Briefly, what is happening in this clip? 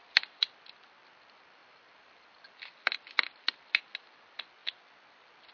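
Pileated woodpecker's bill striking and prying at a dead ash trunk while foraging for beetle grubs: about twenty sharp wooden taps, irregularly spaced, some in quick clusters of two or three.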